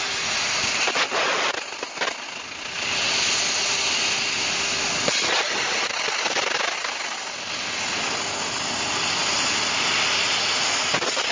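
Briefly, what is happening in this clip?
Fiber laser cutting machine cutting sheet metal: a loud steady hiss of assist gas from the cutting head, under a steady machine hum.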